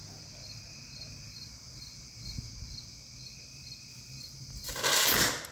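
Homemade manganese dioxide–aluminum thermite rocket motor firing about four and a half seconds in: one loud rushing burst lasting under a second that ends abruptly. The motor burns too fast and blows apart. Crickets chirp steadily before it.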